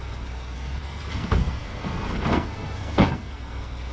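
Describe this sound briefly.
2022 Chevrolet Silverado ZR2 pickup crawling slowly over a rock ledge, its engine running low and steady, with four sharp knocks as it climbs. The knocks are the underside striking the rock, which tore the metal under the cab.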